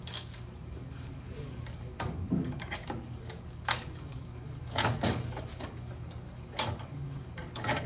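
Irregular metallic clicks and taps of a screwdriver and screw against a gas stove's sheet-metal back panel as the screw is worked at a hole that does not line up. About eight sharp clicks, the loudest near the middle, over a steady low hum.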